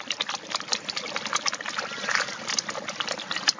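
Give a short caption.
A crowd of small snakeheads splashing and smacking at the water surface while feeding on a lump of feed: a dense, continuous crackle of tiny splashes.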